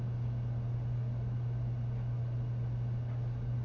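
A steady, loud low hum at one unchanging pitch.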